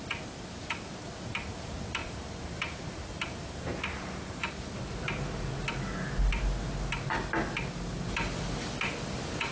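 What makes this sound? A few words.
clock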